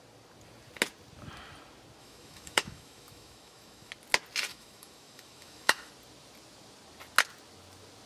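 Buffalo River chert being pressure-flaked: about seven sharp clicks, a second or two apart, as small flakes snap off the edge of a preform under a hand-held flaker.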